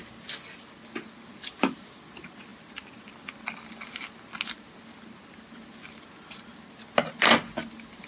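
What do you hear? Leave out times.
Scissors trimming a piece of clear plastic sheet, with scattered small snips and handling clicks.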